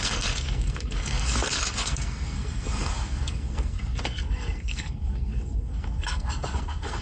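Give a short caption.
A person biting and chewing a chicken croissant sandwich, quietly, with small wet mouth clicks throughout.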